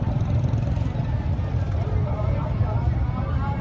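A steady low rumble, with people talking faintly in the background.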